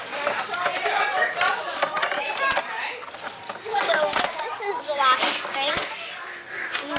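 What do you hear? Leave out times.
Children talking and playing, their voices running on through the whole stretch, with several sharp knocks and bumps in between.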